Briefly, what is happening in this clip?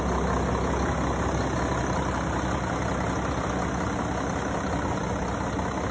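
Mack CH600 truck's diesel engine cold-starting.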